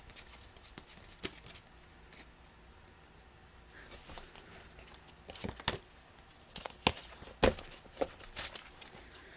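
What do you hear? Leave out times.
A deck of tarot cards shuffled by hand.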